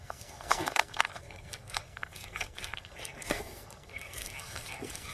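Handling noise of a spinning rod and reel: a cluster of sharp clicks and knocks about half a second in, then more scattered clicks with some splashy sounds. A steady high hum joins from about three and a half seconds in.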